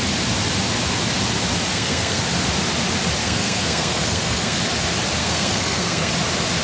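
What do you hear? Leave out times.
Steady rush of water flowing and falling over rocks in a small stream, close to the microphone.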